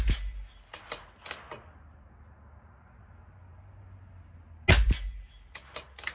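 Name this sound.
rifle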